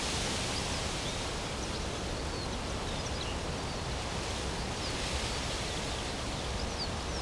the city, the country & me: june 24, 2015